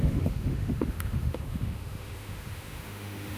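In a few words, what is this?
wind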